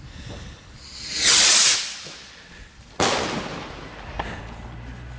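Firework rocket launching with a loud hiss about one and a half seconds in, then bursting overhead with a sharp bang about three seconds in.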